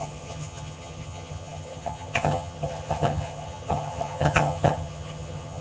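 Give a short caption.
Egg and dried shrimp sizzling in a nonstick wok while a spatula stirs and scrapes them.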